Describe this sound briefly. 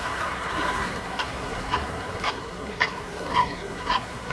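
Wind rushing over the microphone of a small camera mounted on an RC model trimaran, with a thin steady whine underneath.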